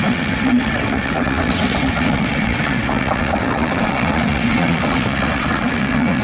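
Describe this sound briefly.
Intercity coaches rolling past on the rails, with the wheels clicking over the rail joints.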